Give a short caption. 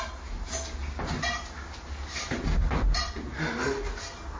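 Metal frying pans clattering and knocking as a pancake is batted back and forth between them.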